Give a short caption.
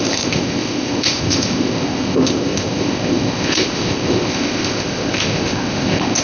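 Paper-craft handling sounds: scattered sharp clicks and soft rustles of card and paper as backing is peeled from sticky foam pads and die-cut layers are pressed into place, over a faint steady hum.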